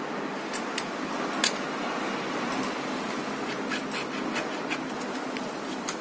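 Scattered small plastic clicks and scrapes as a Holy Stone F181 drone's white plastic gear is pushed onto its shaft and seated in the motor housing. A faint steady low hum runs underneath.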